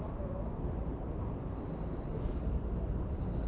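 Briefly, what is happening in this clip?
Steady wind rumble on the microphone mixed with tyre and city traffic noise while riding a Ninebot electric scooter along a street bike lane.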